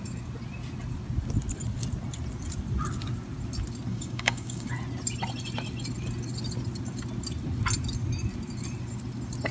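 Dog collar tags jingling in scattered light clicks as a dog noses and mouths a ball across the lawn, over a steady low rumble; a few faint high chirps.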